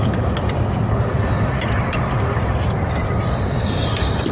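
A few light metallic clicks as the engine oil dipstick is handled and pulled out, with a sharper clack near the end, over a steady low rumble.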